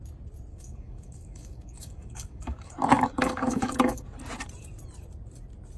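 Metal tags on a dog's collar jingling and clinking as the dog comes right up to the microphone, with a louder, denser stretch of about a second around two and a half seconds in.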